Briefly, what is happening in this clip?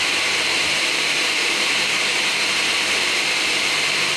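Countertop blender running steadily at high speed, puréeing chickpeas and tahini into hummus.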